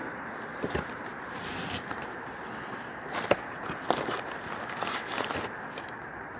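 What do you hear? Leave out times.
Paper leaflets and cardboard packing rustling, with scattered light clicks and taps, as they are lifted out of a cardboard box.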